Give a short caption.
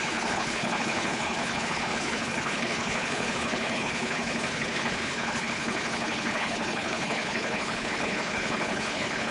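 12 HP single-cylinder water-cooled diesel engine running steadily, belt-driving a No. 8 rice huller that is milling paddy, the engine's beat and the huller's running noise together.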